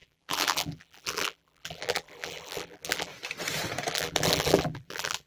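Crinkled brown kraft packing paper rustling and tearing in irregular bursts as it is pulled out of a box and unfolded.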